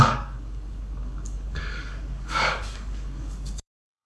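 A man's short voiced "huh" breath, followed by two breathy sighs about two seconds later, with the sound cutting off suddenly near the end.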